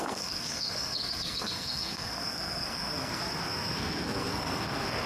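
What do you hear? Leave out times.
Steady high-pitched drone of insects.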